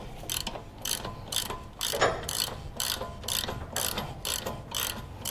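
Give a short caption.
Hand socket ratchet clicking in steady, evenly spaced strokes as a radius arm lower bracket bolt is backed out. The bolt has been broken loose with a breaker bar and now turns under the ratchet.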